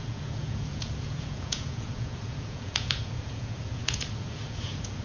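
About half a dozen light, sharp clicks and taps at irregular intervals as cardstock pieces are handled and set down on a cutting mat, over a steady low hum.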